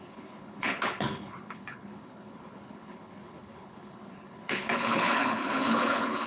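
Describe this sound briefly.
Kitchenware being handled: sharp clinks and knocks of a pan, a ceramic plate, a metal spoon against a glass jar and a small ceramic dish, including a quick run of three clinks.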